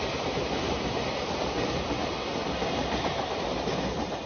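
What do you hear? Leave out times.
A train running past on the tracks.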